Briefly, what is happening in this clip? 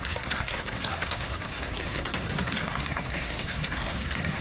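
Mute swans and cygnets feeding with their bills in shallow water, dabbling and slurping in a continuous run of small splashes and trickles.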